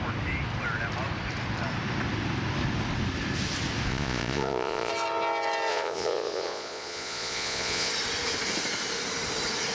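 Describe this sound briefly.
Amtrak passenger train approaching with a heavy rumble.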